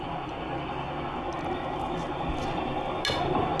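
Steady running noise inside a bus cabin, with two short clicks near the end.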